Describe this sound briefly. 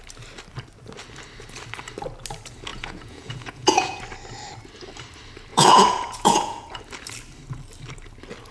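A person coughing.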